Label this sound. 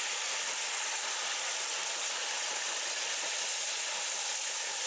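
steam train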